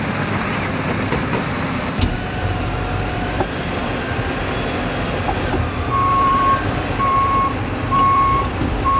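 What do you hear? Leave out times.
KMC 2600 tracked skidder's diesel engine running steadily as the machine works.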